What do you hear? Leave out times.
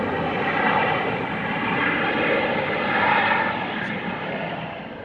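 Jet noise from an Embraer E175's twin turbofan engines as the airliner rolls out along the runway after landing.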